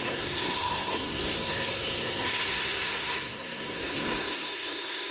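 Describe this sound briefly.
Freight cars of Norfolk Southern manifest train 334 rolling past, their wheels rumbling and clicking over the rail.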